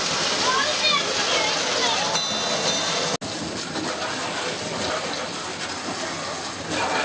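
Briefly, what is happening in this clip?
Water cannons on a pirate-ship water-shooting game spraying steadily, a continuous gush of water jets, with fairground voices behind.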